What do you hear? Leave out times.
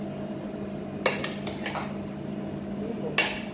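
A spoon clinking and knocking against the sides of a cooking pot as salad is tossed in it.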